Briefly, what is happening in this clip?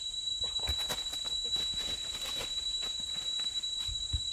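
Steady high-pitched drone of insects in tropical forest, with scattered short rustles and knocks in the foreground.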